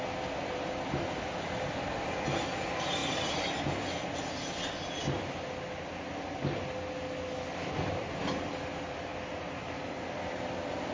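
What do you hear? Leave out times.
Cat 336 Next Generation hydraulic excavator working a demolition grab: the diesel engine and hydraulics run steadily under a scatter of knocks and crunches from concrete and masonry being broken and dropped.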